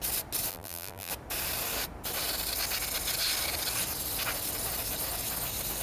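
Aerosol brake cleaner spraying into a small engine's clutch housing: a few short bursts, then one long steady spray of about five seconds, from a can that is running low.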